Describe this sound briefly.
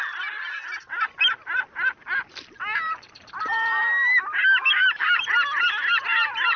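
A flock of gulls calling over one another in loud, overlapping cries.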